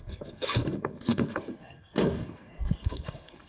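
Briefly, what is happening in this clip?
A kayak tie-down strap being taken off a trailer.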